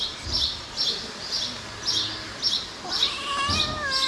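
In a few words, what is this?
kitten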